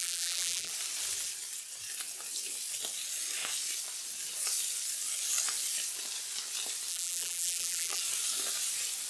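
Lamb fillets searing in hot olive oil in a frying pan: sizzling that starts suddenly as the first fillet goes in, with fat crackling and spitting throughout.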